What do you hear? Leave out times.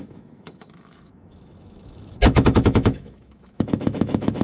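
Browning M2 .50 caliber heavy machine gun firing about ten short bursts of rapid shots.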